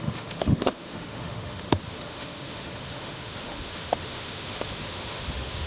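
Wind blowing through trees and bushes: a steady rustling hiss, with a few light clicks about a second and two seconds in.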